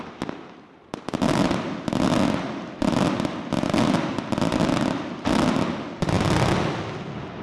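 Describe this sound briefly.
Aerial fireworks shells bursting overhead. A few single bangs lead into dense, rolling volleys of overlapping bursts.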